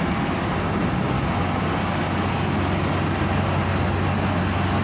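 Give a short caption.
Boeing 777-300ER's GE90 jet engines through final approach, touchdown and landing roll: a steady jet rumble and whine.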